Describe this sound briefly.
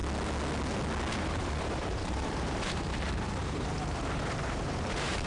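Go-kart engine running under load, recorded on the kart itself, loud and overloaded, with wind rushing over the microphone.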